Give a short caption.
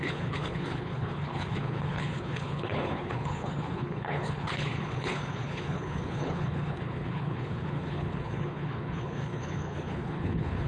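A parcel's plastic courier mailer and paper wrapping being cut open with a utility knife and torn off by hand: scattered sharp crackles, rips and rustles, over a steady low hum.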